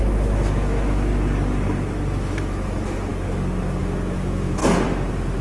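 Turbocharged car engine idling steadily, heard from inside the cabin as a low, even drone. A brief sharp whoosh cuts through about four and a half seconds in.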